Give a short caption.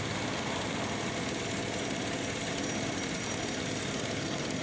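Walk-behind vibratory roller running steadily, its small engine and vibrating drum compacting freshly laid asphalt patching.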